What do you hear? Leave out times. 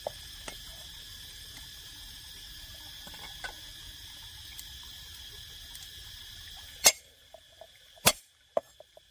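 Large knife chopping garlic on a round wooden chopping block: a few separate heavy knocks.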